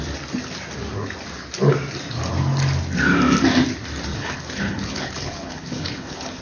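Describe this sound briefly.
A group of young pigs grunting irregularly while they root and eat feed grain from the ground.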